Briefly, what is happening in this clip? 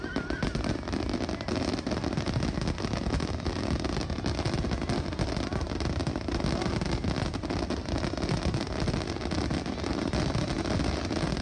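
Fireworks barrage: many aerial shells bursting in quick succession, a dense, unbroken run of bangs and crackling.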